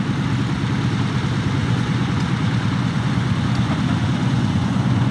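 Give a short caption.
Percival Provost T1's Alvis Leonides nine-cylinder radial engine running at low taxiing power, a steady low drone that grows louder as the aircraft taxis closer.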